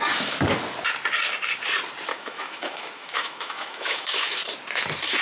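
Scissors snipping and working at a tightly wrapped parcel, a run of irregular short snips and clicks with a soft knock just under a second in. The wrapping is packed so heavily that it is hard to cut open.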